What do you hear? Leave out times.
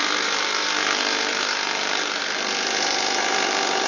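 A few light metal clicks and knocks.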